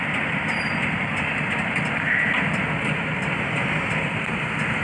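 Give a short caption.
Steady running noise inside a bus cabin.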